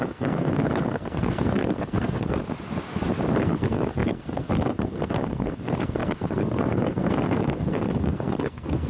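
Wind buffeting the microphone in loud, uneven gusts, over the low running of heavy diesel mining machinery: a wheel loader and a haul truck.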